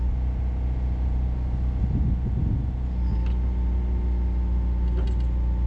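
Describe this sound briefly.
Yanmar VIO50-U mini excavator's diesel engine running steadily while the boom, arm and bucket are worked hydraulically.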